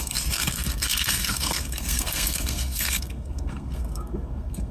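Crisp crinkling and crunching close to the microphone: deli paper being handled while a toasted grilled cheese sandwich is chewed. It stops about three seconds in, leaving only faint soft clicks of chewing.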